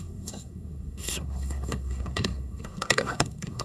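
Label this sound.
cable handling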